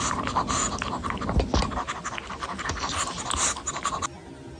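Shih Tzu eating from a small ceramic bowl: soft chewing and licking with small clicks of teeth and tongue against the bowl, and one sharper click a little under two seconds in. It stops about four seconds in.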